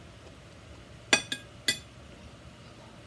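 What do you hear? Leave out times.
Metal spoon and fork clinking and scraping against a plate while scooping rice.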